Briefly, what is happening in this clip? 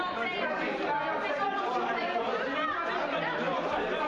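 Several people talking at once, their voices overlapping into a steady chatter in a large hall.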